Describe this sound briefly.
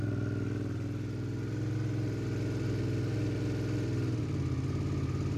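Carbureted 2002 Suzuki SV650's 645 cc V-twin idling steadily as it warms up from a cold start in below-freezing air.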